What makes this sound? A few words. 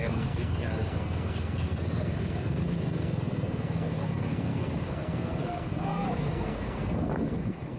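bus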